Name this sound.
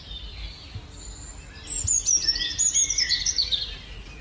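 bird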